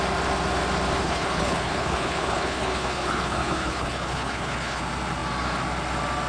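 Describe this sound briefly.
Heavy engine of a vintage earthmoving machine running.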